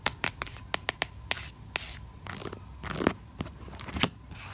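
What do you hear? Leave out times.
Long fingernails scratching and flicking objects on a cardboard fidget board.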